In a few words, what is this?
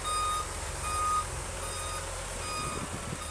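reversing alarm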